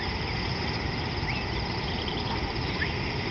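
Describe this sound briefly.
African bush ambience: a steady high insect drone with many short bird chirps scattered through it, over a low outdoor rumble.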